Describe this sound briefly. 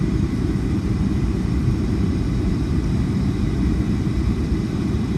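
Steady low rumble of a Boeing 757-300 with its Rolls-Royce RB211 engines running, with a faint steady high whine over it. The level does not change.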